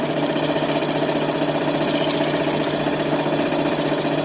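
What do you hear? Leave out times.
Super 8 film projector running: a steady mechanical whir with a constant low hum.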